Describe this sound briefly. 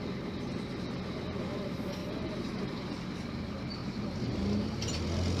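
Scania K270IB bus's rear-mounted diesel engine running under way, heard from inside the passenger cabin with road noise.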